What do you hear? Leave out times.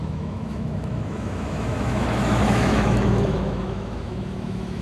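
A motor vehicle passes on the road.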